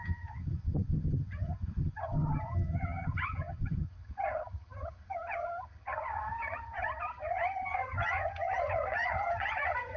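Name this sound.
dogs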